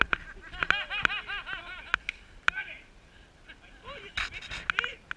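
Excited high-pitched voices whooping and squealing in quick, wordless bursts, with a few sharp clicks between them.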